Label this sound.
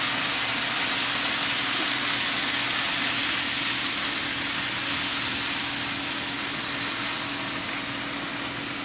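model train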